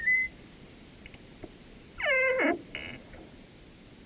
Eucalyptus trees rub together in the wind